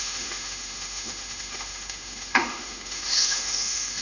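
Hot fat left from searing beef sizzling steadily in a skillet while a fork stirs through it, with one sharp clink of the fork against the pan about two and a half seconds in.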